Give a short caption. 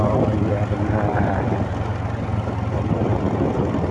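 Motorcycle engine running at a steady cruising pace, with road and wind noise.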